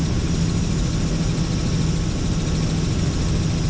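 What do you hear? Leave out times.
Helicopter in flight heard from inside the cabin: a steady, unchanging drone of engine and rotor with a strong low hum.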